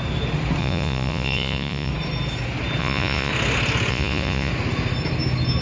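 A heavy engine running steadily at a low, even pitch.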